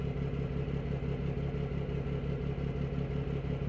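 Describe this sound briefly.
Grain truck's straight-six diesel engine running loudly at a steady speed, heard from right beside its exhaust.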